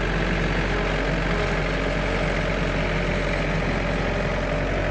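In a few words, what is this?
tractor engine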